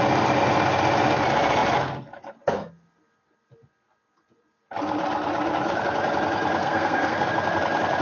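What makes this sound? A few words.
sewing machine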